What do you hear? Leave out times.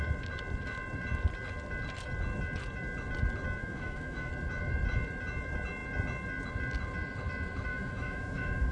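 Railroad grade-crossing warning bell ringing steadily over a low rumble.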